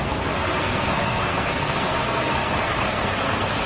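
Water truck's engine running steadily under a hiss of spraying water.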